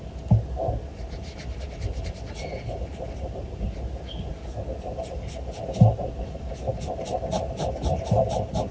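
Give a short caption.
Marker pen scratching and rubbing on paper in quick back-and-forth colouring strokes, faint, with a few louder knocks.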